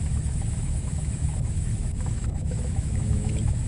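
Outdoor ambience beside a small ditch: a fluctuating low wind rumble on the microphone under a steady high hiss.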